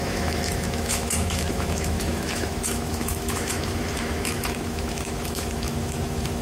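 A litter of kittens suckling from their mother cat: soft, irregular wet clicks and smacks from their mouths, a few slightly louder than the rest, over a low steady hum.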